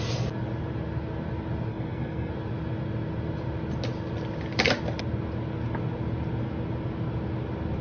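Steady low hum and hiss of an induction hob running, with one sharp clink about four and a half seconds in.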